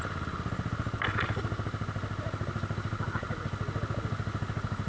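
Yamaha R15 V3's single-cylinder 155 cc four-stroke engine running at low revs, with an even, steady pulsing beat as the bike moves slowly over a rough dirt track. Two short sharp knocks come about a second in.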